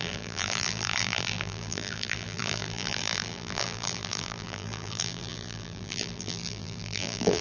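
Packing material crinkling and rustling in short, irregular handling sounds with light clicks, as ceiling-fan blade arms are lifted out of their wrapping in the box.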